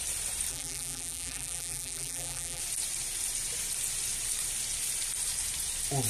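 Diced bacon, calabresa sausage, onion and garlic sizzling steadily in lard in a cast-iron skillet, with fine crackles throughout.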